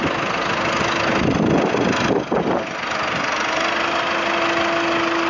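New Holland 7740 tractor's diesel engine running steadily as the tractor moves slowly in, with an uneven louder patch a couple of seconds in and a steady higher drone joining about four seconds in.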